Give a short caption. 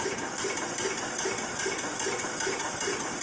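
Small antique vertical bottle-frame stationary steam engine, 3-inch bore by 4-inch stroke, running steadily.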